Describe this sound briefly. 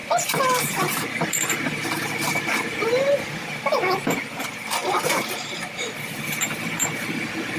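Paper wrapping rustling and crinkling as glass bottles and jars are unwrapped by hand, with scattered light clinks and knocks of glass and cardboard. A faint steady high tone runs underneath.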